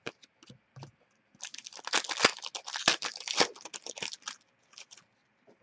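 Foil wrapper of a trading-card pack being torn open and crinkled: a dense run of crackling from about one and a half seconds in until past the middle, with one sharp click in it and a few soft clicks of card handling before and after.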